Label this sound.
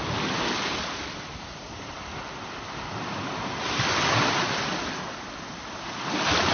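sea waves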